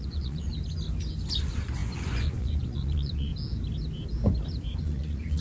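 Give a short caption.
Outdoor ambience: small birds chirping repeatedly over a steady low rumble of wind.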